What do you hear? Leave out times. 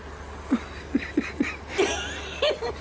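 A person laughing: a few scattered short chuckles.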